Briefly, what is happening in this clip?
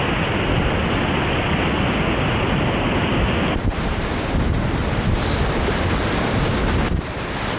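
Flood-stage whitewater rushing and churning around a kayak, with wind buffeting the action-camera microphone.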